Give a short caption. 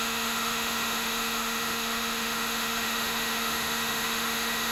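Ortur Laser Master 3 diode laser engraver running while it cuts, its air assist and fans making a steady, even hum and hiss.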